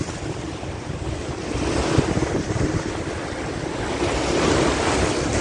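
Sea waves breaking and splashing against concrete breakwater blocks, a continuous surging wash, with wind buffeting the microphone.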